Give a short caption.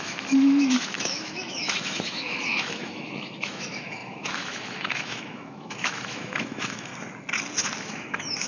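Footsteps in slide sandals on a dirt road, a steady run of short scuffs and taps, with birds chirping now and then.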